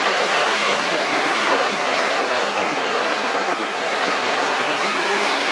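Heavy nor'easter storm surf breaking and washing up the beach, with wind: a loud, steady rush of noise that drops off briefly near the end.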